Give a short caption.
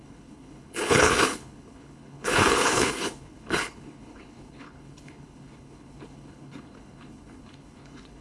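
Close-miked eating.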